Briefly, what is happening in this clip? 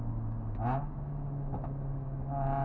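Car engine running hard, heard from inside the cabin.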